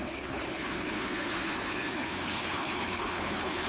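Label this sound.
tank engine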